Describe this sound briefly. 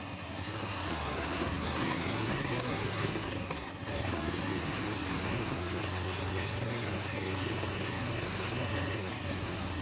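Kawasaki EN 500 parallel-twin engine on the move, heard from the rider's seat with wind rush.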